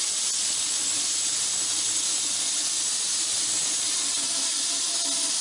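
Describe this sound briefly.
Homemade electric band sawmill cutting through a pear log.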